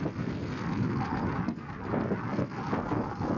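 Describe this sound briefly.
Aerial fireworks going off: a steady din of bursts and crackle, with four sharp cracks spread through.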